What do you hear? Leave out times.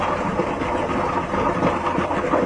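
Water of a small waterfall pouring down steadily and splashing, with a couple of sharper splashes.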